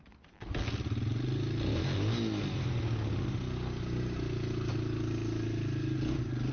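Dirt bike engine starting up about half a second in, revving up and down briefly, then running steadily as the bike pulls away.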